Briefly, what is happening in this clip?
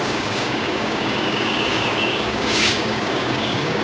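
Steady background noise in a hair salon.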